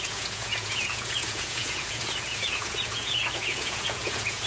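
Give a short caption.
A flock of ducklings peeping without pause, many short high chirps overlapping, over a faint low steady hum.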